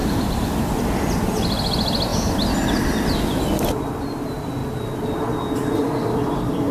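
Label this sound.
bird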